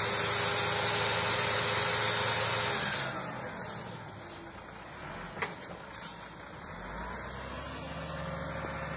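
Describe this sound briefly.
Heavy diesel engines of a truck and a Caterpillar 320 tracked excavator running steadily, the engine note shifting in pitch a couple of times as the load changes.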